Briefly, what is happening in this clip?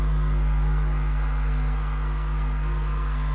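Sound from a Roco model locomotive with its shell off and its decoder boards exposed. A steady hum starts at once.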